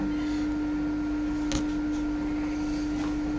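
Steady electrical hum of workshop machinery, one even tone, with a single light click a little under two seconds in.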